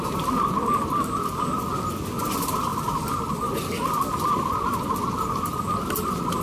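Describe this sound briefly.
Many caged zebra doves (perkutut) cooing at once, their rapid warbling coos overlapping into a continuous chorus.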